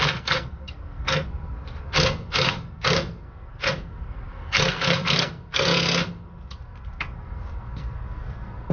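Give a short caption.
Cordless impact wrench run in a string of short bursts, tightening the motor mount slider bolts on an LS engine swap.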